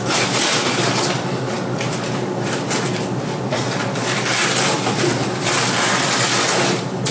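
Wrapping paper on a gift rustling and tearing in short, faint crackles as it is unwrapped by hand.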